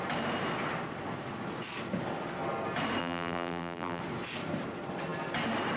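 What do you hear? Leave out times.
Forge shop machinery running steadily.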